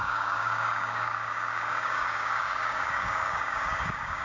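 1:16 scale RC crawler dozer's electric drive and gearbox running as it drives along the sand, a steady whir with some low clatter from the running gear in the second half.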